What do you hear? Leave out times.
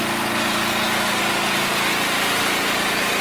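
Harbor Freight Predator 8750 inverter generator's engine running at a steady speed.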